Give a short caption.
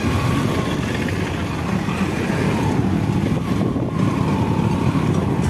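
Steady motorcycle engine and road noise while riding in street traffic.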